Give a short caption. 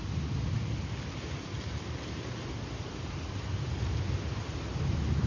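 Heavy, steady rain with low rumbles of thunder swelling in several times.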